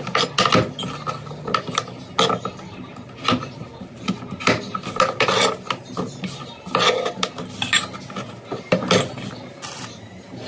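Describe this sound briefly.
Metal utensils clinking and knocking irregularly against a cooking pot, some strikes ringing briefly, while food is stirred and handled in the pot.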